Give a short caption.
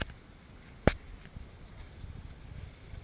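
Steady rush of wind and water past a sailboat beating upwind in rough water, broken by three sharp knocks.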